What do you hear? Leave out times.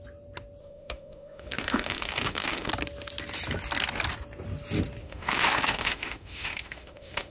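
Paper-and-plastic wrapping on an LOL Surprise! Under Wraps doll capsule being torn and peeled off by hand, in bursts of tearing and crinkling.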